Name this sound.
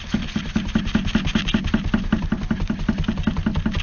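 tool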